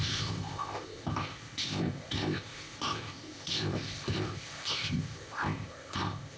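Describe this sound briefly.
Metal spatula scraping and clinking against a metal wok while stirring fried chicken, tomatoes and green chillies in freshly added water.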